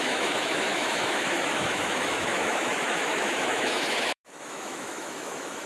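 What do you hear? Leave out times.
Steady rush of water running over a shallow, stony stream bed.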